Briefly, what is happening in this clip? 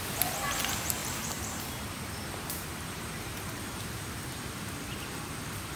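Steady outdoor background noise.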